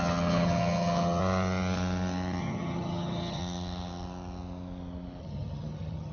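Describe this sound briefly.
Radio-controlled Junkers Ju 87 Stuka scale model's propeller engine during a flypast.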